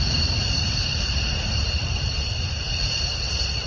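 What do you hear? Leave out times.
F-15 Eagle twin turbofan jet engines with a steady high-pitched whine while taxiing.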